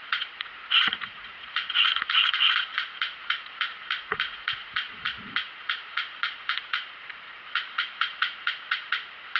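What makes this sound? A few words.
airsoft gun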